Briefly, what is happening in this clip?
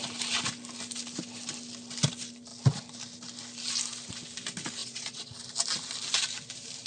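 Bubble wrap crinkling and rustling in irregular crackles as hands unwrap and turn a laptop.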